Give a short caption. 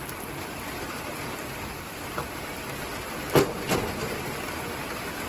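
Steady rain falling, an even hiss.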